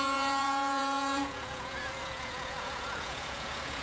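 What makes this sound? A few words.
vehicle horn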